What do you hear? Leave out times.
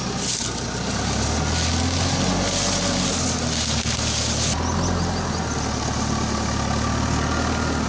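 JCB 3CX backhoe loader's diesel engine working, its level rising and falling.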